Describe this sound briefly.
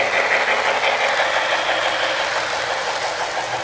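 Lionel New York Central Flyer O-gauge train set running with its TrainSounds: the tender's speaker plays steam-locomotive chuffing in a quick, even rhythm as the train circles the track.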